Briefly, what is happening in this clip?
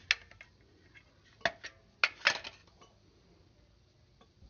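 A few sharp clinks and taps of small hard objects being handled.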